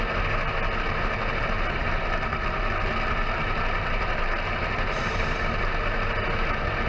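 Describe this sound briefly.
Steady, unchanging engine drone from a radio-controlled model truck.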